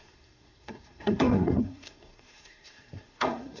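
A wooden board lid being handled and set down on its frame: a light knock about a second in, then one loud, heavy wooden clunk, and a small tap near the end.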